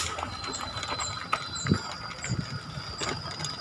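Mountain bike rolling over a rough dirt and gravel track: a low rumble from the tyres, with irregular clicks and rattles from the bike over the bumps and the rear hub's freewheel ticking.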